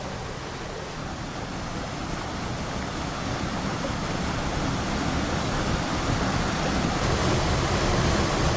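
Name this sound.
waterfall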